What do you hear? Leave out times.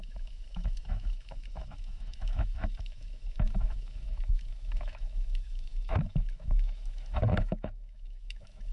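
Muffled underwater sound picked up through a GoPro Hero 4's waterproof housing: a steady low rumble of moving water with scattered sharp clicks and knocks.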